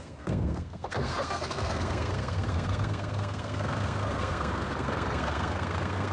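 A heavy thud about half a second in and a knock about a second in, then the engine of an old canvas-topped utility vehicle running steadily at idle.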